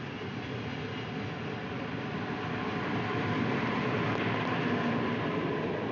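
Double-deck electric passenger train pulling out of the station and passing close alongside the platform, its wheels rolling on the rails in a steady noise. The noise grows louder to a peak about three and a half to four and a half seconds in, then eases as the last carriage goes by.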